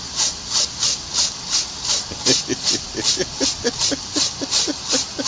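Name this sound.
lawn sprinkler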